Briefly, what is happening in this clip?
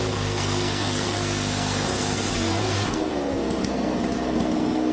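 Petrol chainsaw running at high revs while cutting into fired brick. Its pitch sags under load several times and picks up again, with a gritty cutting hiss over the engine.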